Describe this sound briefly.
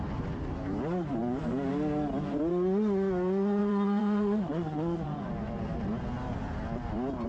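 125cc two-stroke motocross bike engine revving hard, its pitch rising and falling with the throttle.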